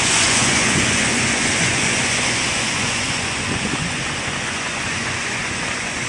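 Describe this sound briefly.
Steady rushing of rain and floodwater, with water splashing up around vehicles driving through a flooded street.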